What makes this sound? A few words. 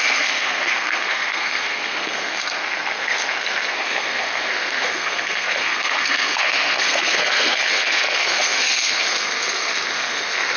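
dog splashing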